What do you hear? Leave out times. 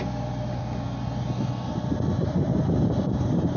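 JCB crawler excavator's diesel engine running steadily under hydraulic load as it digs and swings.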